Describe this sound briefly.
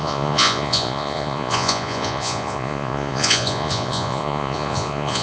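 Cutlery clinking against a plate while eating: a handful of sharp, scattered clinks over a steady low hum.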